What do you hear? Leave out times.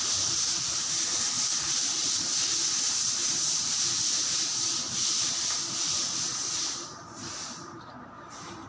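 A screw being turned by hand with a screwdriver, driving a metal spotlight track into the ceiling: a steady, mostly high-pitched noise in two long stretches, with a few sharp clicks in the first.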